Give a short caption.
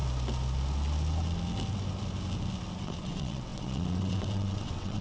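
BMW 323ti's 2.5-litre straight-six heard from inside the cabin, driven hard.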